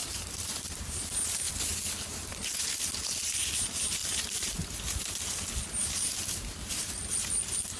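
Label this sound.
branches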